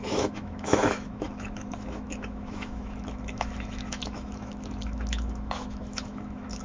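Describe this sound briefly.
Close-miked eating of jjajang, black-bean-sauce noodles and toppings, with chopsticks.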